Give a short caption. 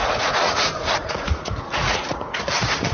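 Boots stepping through wet, rain-softened snow: quiet crunching footsteps.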